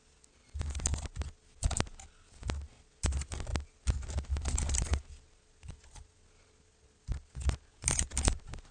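Computer keyboard typing: runs of dull, thumpy keystrokes, with a pause of about two seconds midway before the typing resumes.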